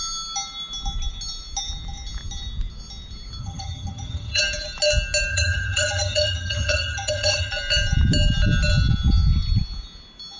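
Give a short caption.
Cowbells clanking irregularly, several bells at different pitches ringing over one another.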